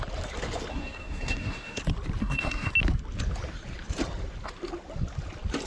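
Wind buffeting the microphone as an uneven low rumble, with scattered small clicks and one sharper knock about three seconds in.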